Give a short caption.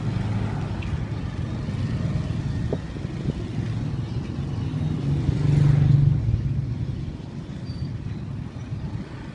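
Street traffic: a steady low rumble of motor scooters, tuk-tuks and cars.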